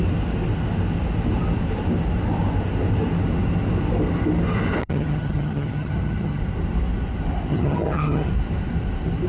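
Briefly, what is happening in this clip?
Running noise of the Sunrise Seto sleeper train (285 series electric multiple unit), heard inside a sleeper car: a steady low rumble and hiss.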